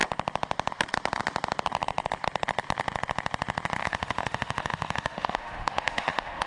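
Sustained automatic gunfire: a long, unbroken string of rapid shots, about ten a second.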